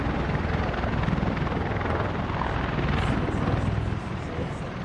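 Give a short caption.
Bell Boeing CV-22 Osprey tiltrotor with its rotors in helicopter mode, hovering low and landing.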